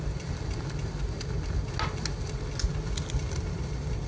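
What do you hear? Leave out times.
Fireplace fireworks burning in the fire.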